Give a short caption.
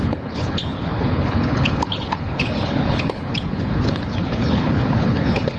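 Tennis rally on a hard court.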